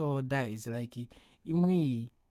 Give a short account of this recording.
I had just come to Zambia for a couple of days, and at the morning of the interview recording, was about to cross the border back to Binga Zimbabwe. I had brought along as a little gift for Esnart, one of the ilala bags by Zubo women; and this is one of the subjects discussed here in conversation. We are comparing the bag produced by Zubo with some other ilala bags, we happen to have at hand. The interview is thus in parts particularly addressed to the Zubo women, as Esnart’s feedback, knowledge sharing and solidarity message to the women in the Zambezi valley.